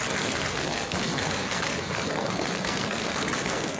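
Fireworks crackling and hissing densely and continuously, with many small reports packed close together at a steady, loud level.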